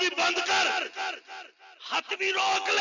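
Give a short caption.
A man's voice through a public-address loudspeaker, shouted and drawn out in an impassioned, wailing delivery.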